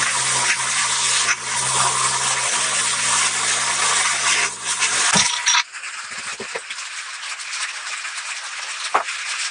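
Polishing motor spinning a cloth buffing wheel with a steady hum and a hiss as a small metal blowtorch part is pressed against it. The sound cuts off abruptly about five and a half seconds in, leaving only faint handling clicks.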